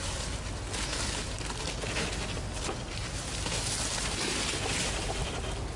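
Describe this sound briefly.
Dry leaf litter rustling and crunching in irregular crackles.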